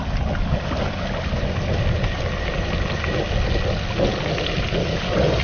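French fries sizzling and crackling in a pot of hot oil, just after going into the oil, with a steady low rumble underneath.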